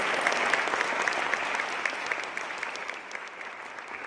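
Audience applauding, the clapping gradually fading.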